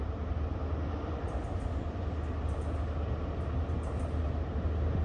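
Approaching passenger train: a steady low rumble that grows gradually louder.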